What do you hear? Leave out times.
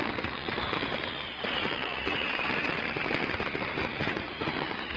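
A string of firecrackers going off in a rapid, unbroken crackle of pops.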